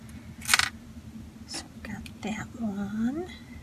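A few small clicks and clinks of buttons being picked up and set down, the sharpest about three-quarters of a second in. Near the end a short hummed "hmm" that rises in pitch.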